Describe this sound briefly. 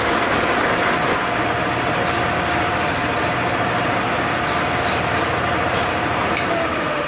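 Electric buffing machine running with a steady hum while a wooden drum hoop is buffed against its wheels.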